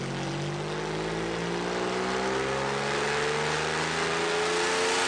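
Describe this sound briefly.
Porsche 911's water-cooled flat-six at full throttle on a chassis dynamometer during a power run. The engine note climbs and drops back at each of four gear changes.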